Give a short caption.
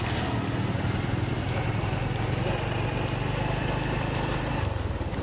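Small motorbike engine running steadily while riding.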